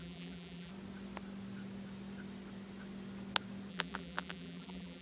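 Dayton 56-inch heavy-duty commercial ceiling fan running, its motor giving a steady low hum with a faint light tick repeating about twice a second. A handful of sharp clicks come a little past halfway.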